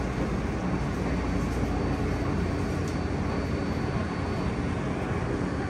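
Steady hum and rumble of an R160A subway train standing at the platform with its doors open, its ventilation and auxiliary equipment running, with a faint high steady whine above it.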